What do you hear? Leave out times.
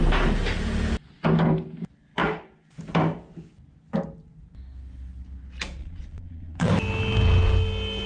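Hydraulic power unit of a EuroLifter 3500U scissor lift running steadily as it raises a car, with a few sharp clicks.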